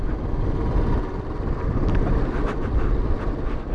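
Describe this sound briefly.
Motorcycle engine running steadily on a rough unpaved track.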